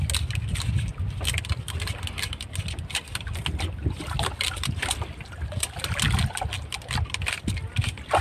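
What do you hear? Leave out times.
Fishing handline and sabiki rig being paid out by hand from a wooden spool over a boat's side: irregular small clicks and taps of the line and tackle, over a steady low rumble of water and wind around the hull.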